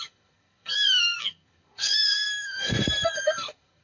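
Kitten meowing three times in a high voice: a short cry, a meow that rises then falls, and a long, level meow. A few low knocks sound under the last one.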